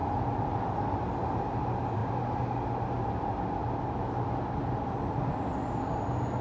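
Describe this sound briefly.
Kawasaki C751B metro train running through the tunnel, heard inside the passenger car as a steady rumble with a humming drone.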